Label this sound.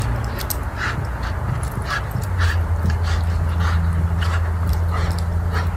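dog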